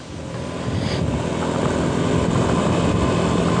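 Road traffic with motor scooter engines running, growing steadily louder.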